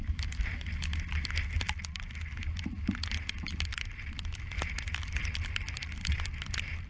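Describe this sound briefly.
Strong wind buffeting the microphone of a deck-mounted camera on a yacht in heavy weather, a constant low rumble. Over it, the hiss of breaking waves and spray swells and fades, with a crackle of water drops striking the camera.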